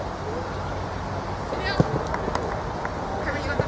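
Shouting voices of players and onlookers on an outdoor football pitch over steady background noise, with one sharp knock about two seconds in.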